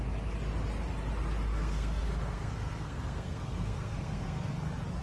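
Steady low rumble of road traffic, with no distinct passing vehicle or other event standing out.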